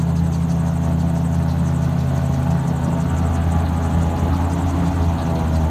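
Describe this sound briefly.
Gyroplane's engine and propeller running steadily, heard from the cockpit as the gyroplane rolls across grass.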